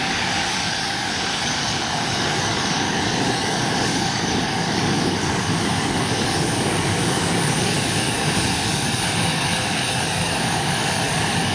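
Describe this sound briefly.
Bombardier Global business jet's twin rear-mounted turbofans running at taxi power: a steady rush with a whine on top, the whine sliding in pitch as the jet moves past.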